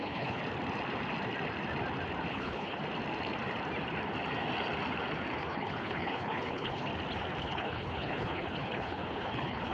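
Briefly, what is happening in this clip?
Steady rush of a shallow river flowing past the microphone.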